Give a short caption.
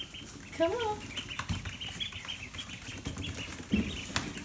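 A group of ducklings peeping continuously, a dense run of short, high chirps.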